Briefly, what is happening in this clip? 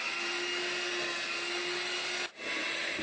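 Electric hand mixer running steadily with a whine, its beaters churning chocolate cake batter.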